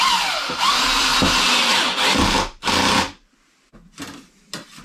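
Cordless drill running against pine wall panelling: one long run of about two and a half seconds, a short second burst, then a few brief, quieter trigger pulls near the end.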